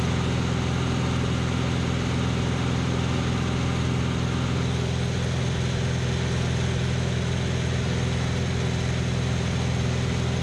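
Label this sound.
airplane engine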